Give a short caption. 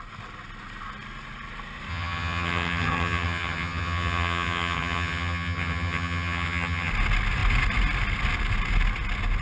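Suzuki V-Strom 650's V-twin engine running as the bike rides along a dirt trail.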